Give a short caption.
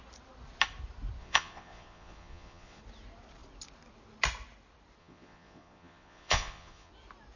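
Sledgehammer striking a steel splitting wedge set in a log, driving it in to split the wood.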